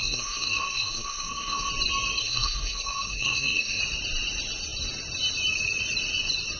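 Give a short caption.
Forest insect chorus: several insects trilling steadily at different pitches, overlapping.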